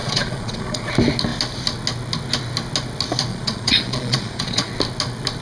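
Lego pendulum clock ticking fast and evenly, about four clicks a second, as its swinging pendulum strikes the escapement lever. One louder knock comes just before one and a half seconds in.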